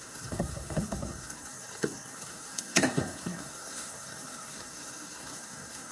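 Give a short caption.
Dye bath of wool fibre and citric acid simmering in a stainless steel roasting tray on a gas hob, a steady low bubbling hiss.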